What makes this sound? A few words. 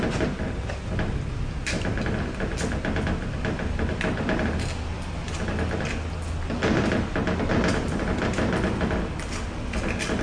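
cordless drill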